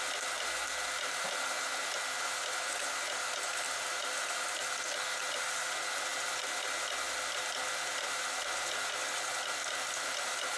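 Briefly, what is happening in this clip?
Graphtec CE5000-60 vinyl cutter contour cutting a transfer sheet: a steady whine from its carriage and feed-roller motors, with frequent small clicks as the head and sheet move.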